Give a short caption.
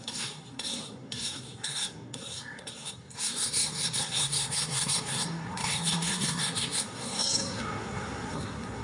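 Handheld gas blowtorch burning loudly and steadily as it heats a steel blade cut from an old handsaw, the heating before a water quench.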